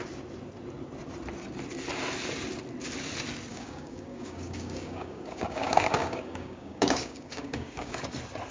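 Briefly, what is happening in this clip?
Cardboard box being opened and unpacked by hand: flaps and packing rustling and crinkling, with scattered light taps. Quiet throughout.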